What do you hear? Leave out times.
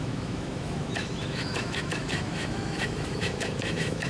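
Outdoor woodland ambience.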